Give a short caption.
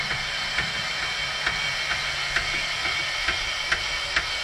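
Newly fitted BAL C-Jack replacement motor on an RV stabilizer jack running steadily as it retracts the jack.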